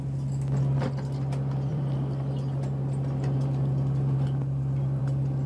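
Fishing boat's engine or generator running with a steady low drone, with scattered clicks and knocks from the deck gear over it.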